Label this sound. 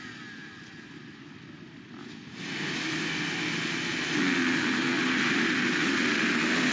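motorcycles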